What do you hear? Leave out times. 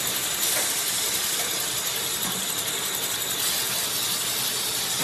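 Automatic toilet paper production line running: a steady mechanical clatter of gears and rollers with a constant high whine.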